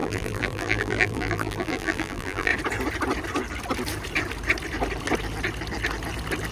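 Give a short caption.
A large flock of ducks quacking and calling over one another without a break, many birds at once, growing louder at times.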